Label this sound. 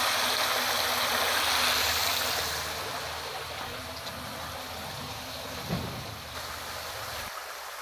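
gushing water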